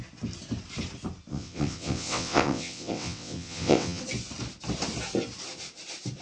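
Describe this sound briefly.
Fingertips pressing dimples into flatbread dough on a floured table: a quick, irregular run of soft dull taps.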